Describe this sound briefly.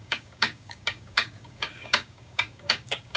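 A see-through toy gear clock with coloured plastic gears and a pendulum ticking: quick, even clicks of its plastic mechanism running after being wound.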